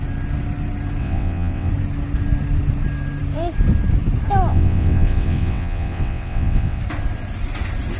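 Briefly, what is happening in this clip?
Diesel engine of a CAT 444F backhoe loader running under hydraulic load as its front loader lifts a car wreck.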